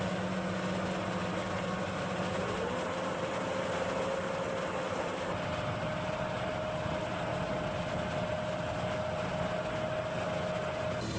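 John Deere tractors and a PTO-driven corn mill running under load, a loud steady machine din. A whining tone rises in pitch about two and a half seconds in, then holds.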